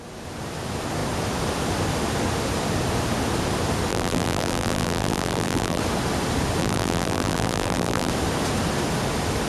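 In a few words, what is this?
stream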